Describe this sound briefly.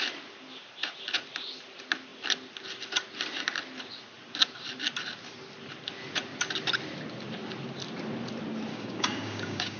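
Irregular small metallic clicks and scrapes of hand tools and a feeler gauge working the rocker-arm adjusters and 10 mm lock nuts of a Honda EU3000i generator engine while the valve lash is set.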